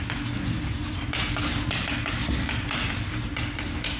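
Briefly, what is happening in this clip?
Chalk writing on a blackboard: a run of irregular sharp taps and short scratches of chalk strokes, over a low steady room hum.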